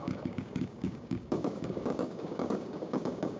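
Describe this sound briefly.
Crown Collection 'Genesis' fireworks firing.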